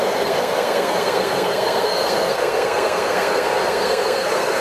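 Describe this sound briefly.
Steady cabin noise inside a B-52 bomber's cockpit: an even rushing drone of engines and airflow, with a faint thin high whine over it.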